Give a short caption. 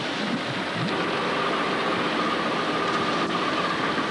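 Motorboat engine running at a steady drone, heard from aboard with wind and water rushing past.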